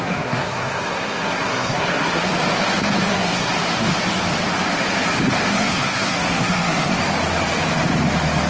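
Diesel freight locomotives approaching, a steady low engine rumble that grows louder near the end, with a few faint knocks.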